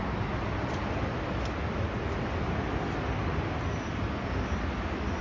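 Steady rush of fast-flowing water, a constant even noise without distinct strikes or changes.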